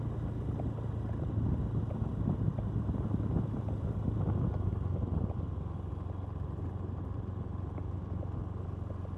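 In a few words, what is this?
motorcycle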